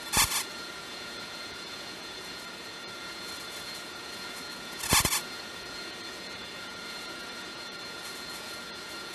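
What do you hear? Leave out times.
Jet aircraft engine running steadily, a thin whine over a rushing hiss.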